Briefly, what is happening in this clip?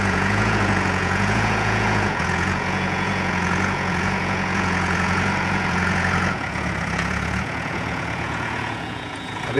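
JCB backhoe loader's diesel engine running as the machine works its front loader bucket into a pile of rubble.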